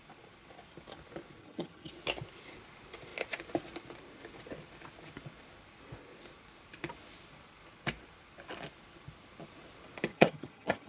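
Handling noise from fitting a vinyl doll leg onto its elastic-cord connector: scattered small clicks and rustles, with a few sharper clicks in the second half.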